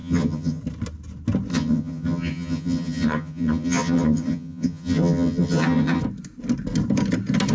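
Irregular light metallic clinks, rattles and rubbing from hand-fitting a basin tap's small back nut from below the worktop, with the braided flexi hoses jostling against each other.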